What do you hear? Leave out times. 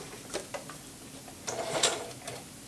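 Singer Heavy Duty household sewing machine stitching a zipper tab in several short runs, starting and stopping, with sharp clicks in the pauses between runs.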